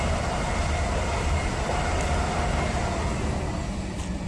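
Deutsche Bahn ICE high-speed electric train passing at speed: a steady rushing rumble of wheels on rail and air, easing slightly near the end as the last cars go by.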